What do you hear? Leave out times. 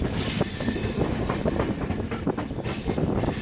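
Passenger coach wheels clattering over the points and crossings as the train clears a passing loop, heard from an open coach door, with many sharp clicks and thin high wheel squeal at times.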